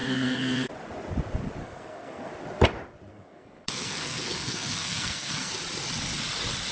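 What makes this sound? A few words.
angle grinder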